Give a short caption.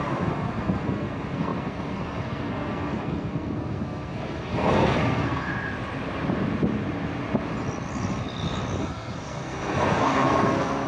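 Motorbike running at a steady cruise, its engine hum under a haze of wind and road noise, swelling louder a few times.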